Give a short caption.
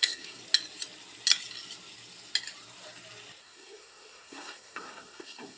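Wooden spatula stirring and scraping thick masala with curd in a non-stick kadai over a faint sizzle.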